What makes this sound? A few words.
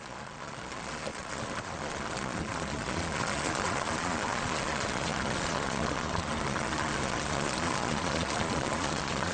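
car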